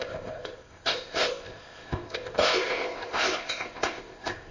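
Stainless-steel pressure cooker lid being set on the pot and its bar-clamp latch worked: a string of metal clicks and knocks, with a scraping rattle of metal on metal a little over halfway through.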